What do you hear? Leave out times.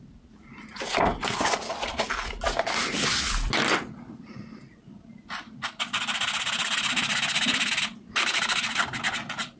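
Felt-tip marker rubbing on colouring-book paper in short strokes that stop and start, as an area is filled in with colour.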